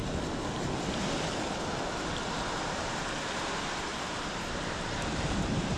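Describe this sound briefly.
Sea waves washing and wind buffeting the microphone, a steady rush with gusty low rumbles.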